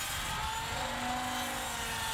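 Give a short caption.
Beam saw running and cutting a 45-degree cut through a 6x6 cedar post.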